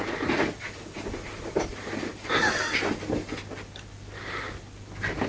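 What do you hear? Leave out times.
West Highland white terrier puppy panting and breathing hard during play with a cat, in irregular bursts.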